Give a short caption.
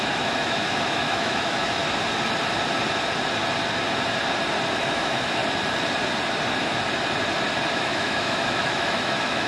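Steady jet aircraft noise on a flight line.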